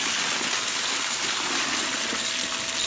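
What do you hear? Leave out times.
Shark upright vacuum running with a steady whine, sucking up dry debris from carpet: small hard bits click and rattle up through the machine.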